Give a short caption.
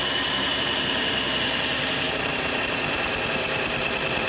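18-volt cordless drill running steadily with an ARTU multi-purpose carbide-tipped bit boring into a marble tile.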